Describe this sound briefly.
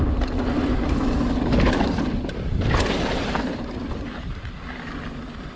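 Mountain bike ridden fast along a dirt trail: wind buffeting the camera microphone in a steady rumble, tyres running over the dirt, and frequent sharp knocks and rattles from the bike over bumps.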